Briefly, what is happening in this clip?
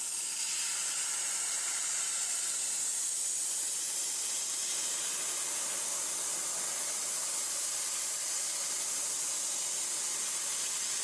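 HT-1325 CO2 laser cutting machine cutting sheet metal: a loud, steady, high hiss of the assist-gas jet at the cutting head.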